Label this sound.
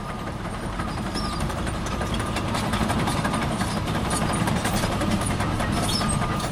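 truck engine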